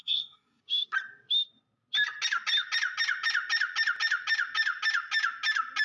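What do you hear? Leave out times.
Grey francolin calling.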